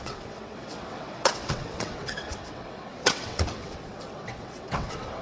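Badminton rackets hitting the shuttlecock in a men's doubles rally: three sharp smacks about a second and three-quarters apart, with fainter clicks and short squeaks between.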